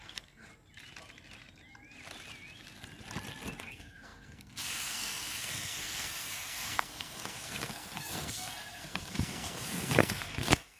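Hand-pump pressure sprayer misting liquid: a steady hiss that starts suddenly about four seconds in and cuts off abruptly some six seconds later, with a few sharp clicks near its end.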